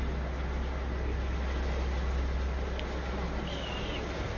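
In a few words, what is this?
boat engine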